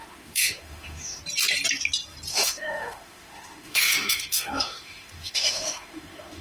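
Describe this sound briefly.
Stainless steel plates and bowls clinking and clattering as they are set down and shifted on the ground.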